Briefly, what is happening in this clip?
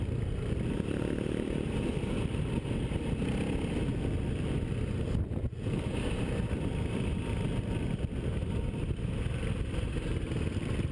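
Four-stroke single-cylinder enduro motorcycle running under way, loud and steady, heard from the bike itself.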